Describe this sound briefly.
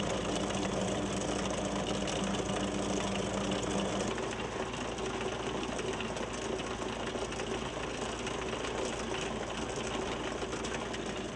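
Tractor-mounted AFT 45 chain trencher digging through turf, with the compact tractor's engine running under load: a steady mechanical din of engine and digging chain.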